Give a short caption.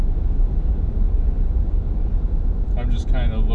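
Steady low road and engine rumble inside the cab of a Ford F-350 pickup driving at road speed.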